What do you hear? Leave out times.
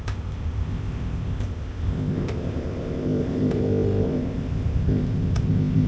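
A motor vehicle passing on the street.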